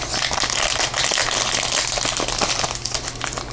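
Wrapper of a baseball card pack crinkling as it is handled and opened: a dense run of small crackles.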